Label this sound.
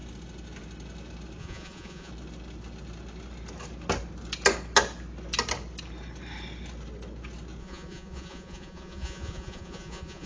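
frying chicken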